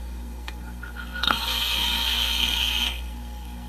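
A draw on a vape's rebuildable dripping atomizer: the coil firing and air pulled through it make a soft hiss lasting about a second and a half, which stops sharply. A faint click comes just before it.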